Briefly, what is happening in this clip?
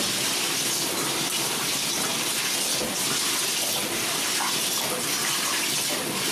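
Water running from a tap and splashing, with scattered light knocks and clinks, as rice is washed in water.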